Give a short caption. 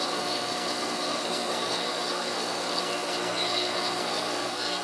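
A steady machine hum made of several fixed tones, with faint short high chirps over it.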